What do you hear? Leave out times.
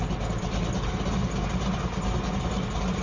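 Box Chevy Caprice coupe's engine idling with a steady low rumble as the car rolls slowly down off a tilt-bed trailer.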